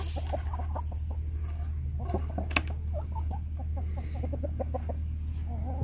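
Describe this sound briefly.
Domestic chickens clucking.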